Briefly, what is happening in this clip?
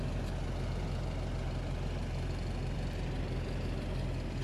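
Flatbed tow truck's engine running steadily as the truck drives off, its drone growing slowly fainter.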